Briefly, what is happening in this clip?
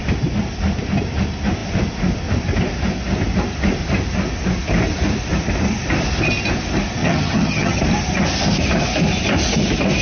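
LMS Stanier 8F 2-8-0 steam locomotive 48624 approaching and passing close by, its exhaust beating in a regular rhythm with steam hissing.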